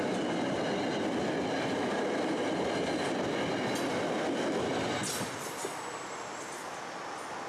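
Passenger train coaches rolling over a steel girder railway bridge: a loud, steady rumble of wheels on the rails. A few sharp high-pitched clicks come as the last car passes, about five seconds in, and then the sound drops to a fainter rumble that fades away.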